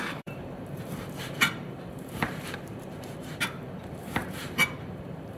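A chef's knife slicing through boiled beef and knocking down onto a plastic cutting board, about five sharp, unevenly spaced knocks.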